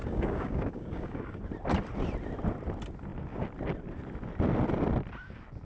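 Wind buffeting a handheld camcorder's microphone, a steady low rumble, with a few knocks and bumps from the camera being carried and handled.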